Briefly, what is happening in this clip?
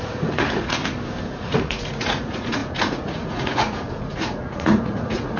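Scattered light clicks and knocks, a dozen or so at irregular spacing, from hard parts being handled; no motor or grinder is running.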